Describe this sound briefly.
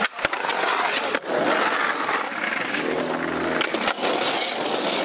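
Skateboard wheels rolling hard over rough concrete and trucks grinding a concrete ledge, a loud steady rasp that breaks off briefly several times.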